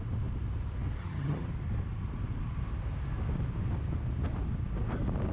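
Steady wind buffeting on the microphone of a GoPro carried on a moving motorcycle, with the motorcycle's engine and road noise underneath.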